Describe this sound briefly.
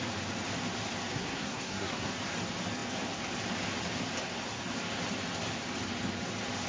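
Machinery of a corn flake extrusion production line running: a steady, unchanging mechanical noise with a low hum underneath.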